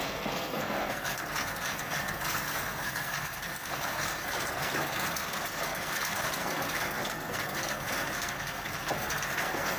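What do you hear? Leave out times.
Tractor engine running steadily while the tractor-driven garlic harvesting machine it powers clatters continuously.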